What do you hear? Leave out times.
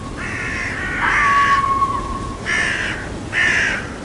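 Crows cawing, about six harsh calls in a row over a steady low background.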